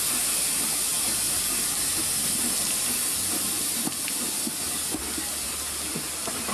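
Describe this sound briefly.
Steam locomotive hauling the train, heard from the carriages behind.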